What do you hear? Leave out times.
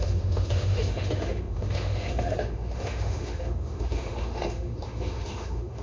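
Diesel fuel pouring from a plastic jerry can's spout into a glass beaker, splashing into the liquid.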